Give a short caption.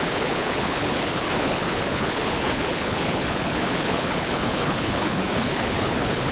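Jet engine running with a steady, loud rushing roar.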